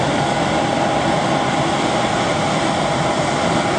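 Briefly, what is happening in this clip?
Airbus A319-112 airliner taxiing, its twin CFM56 turbofan engines running at taxi power: a steady, loud jet rumble with a constant whine on top.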